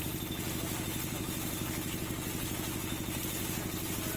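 Motorboat engine running steadily underway, a rapid even chugging pulse.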